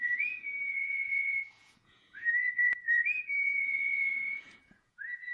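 A person whistling a slow tune of long held notes, each phrase opening with a short upward slide and stepping up in pitch partway through. Two phrases of about two seconds each, with a third starting near the end.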